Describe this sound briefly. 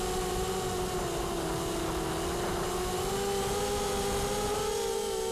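Motors and propellers of an FPV multirotor drone, recorded close up by its onboard camera: a steady multi-tone whine.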